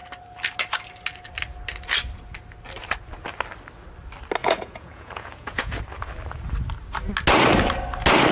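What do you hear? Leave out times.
Handgun shots.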